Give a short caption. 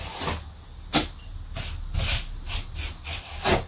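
A trowel and gloved hands scraping and packing loose sand-cement mortar in a shower pan. The sound comes as faint, irregular short scrapes and taps.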